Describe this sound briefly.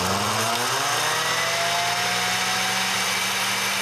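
Oster countertop blender motor spinning up, running steadily while grinding dried greens into powder.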